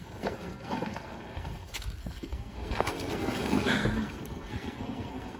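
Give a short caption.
Wind buffeting the microphone over scrapes and knocks of a small boat's hull being shoved across mud.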